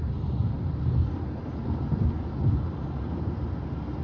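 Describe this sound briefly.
Car driving at road speed: a steady low rumble of tyres and engine.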